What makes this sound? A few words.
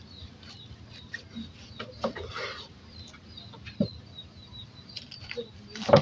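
knife cutting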